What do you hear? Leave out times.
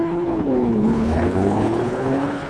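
Performance cars pulling away hard one after another, each engine note climbing in pitch and dropping back at every gear change, several times over.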